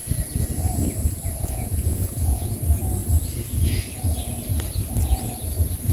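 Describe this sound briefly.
Wind buffeting the microphone in a low, gusty rumble over open wetland fields, with faint bird chirps and calls scattered through it.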